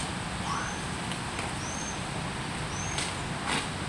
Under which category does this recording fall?
Soundscapes > Urban